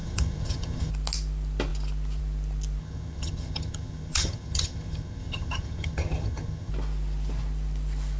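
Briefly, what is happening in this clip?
Small thin wooden puzzle pieces being handled and fitted together: a dozen or so sharp clicks and snaps of wood at irregular intervals, with a couple of brief soft rustles.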